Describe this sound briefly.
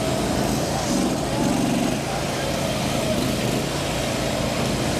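Small gasoline engines of hydraulic firewood splitters running steadily, with their pitch shifting a couple of times. People talk in the background.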